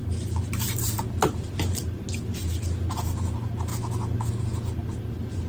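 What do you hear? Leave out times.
Gloved hands rubbing and dabbing paint across a textured canvas.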